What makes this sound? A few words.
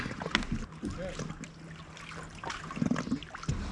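lure splash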